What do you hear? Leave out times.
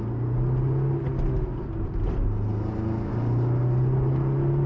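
A 2008 Honda S2000's 2.2-litre four-cylinder engine with an aFe Takeda intake, heard inside the cabin while driving.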